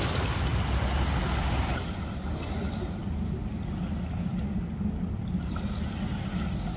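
Steady outdoor riverside background noise with no distinct event, louder and hissier for the first two seconds and then softer, with a steady low rumble underneath.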